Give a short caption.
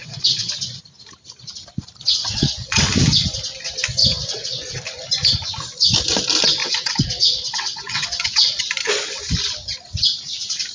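Several dogs eating wet rice from a shared plate: a dense, irregular run of chewing, smacking and lapping sounds.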